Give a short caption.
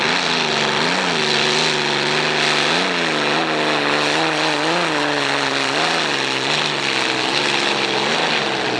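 Unlimited racing hydroplanes with piston aircraft engines running at speed, a loud steady drone that rises and falls slightly as the boats pass.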